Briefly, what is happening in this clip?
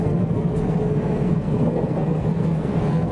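Interior running noise of a JR Central 313 series 8000-subseries electric train, recorded at the car end of motor car KuMoHa 313-8502: a steady rumble of the train at speed, with faint tones that drift slowly lower in pitch.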